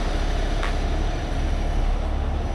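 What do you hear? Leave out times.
A 75-ton rotator tow truck's diesel engine idling steadily.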